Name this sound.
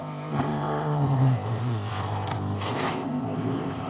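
car engine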